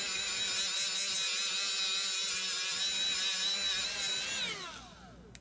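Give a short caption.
Small high-speed rotary tool spinning a fine Scotch-Brite pad against the aluminum housing of a straight grinder.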